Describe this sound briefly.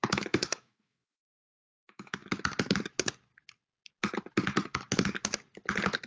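Typing on a computer keyboard: several quick runs of key clicks separated by short pauses, as terminal commands are keyed in.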